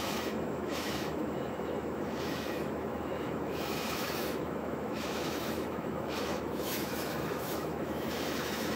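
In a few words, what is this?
breath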